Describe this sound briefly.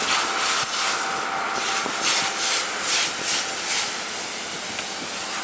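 Fire hose spraying water onto a burning car: a steady rushing hiss of spray and steam, with frequent short crackles from the fire.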